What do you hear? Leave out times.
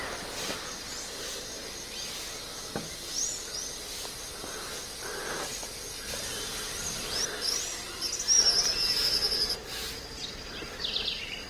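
Outdoor ambience: a steady high-pitched insect drone, with scattered short bird chirps and whistles.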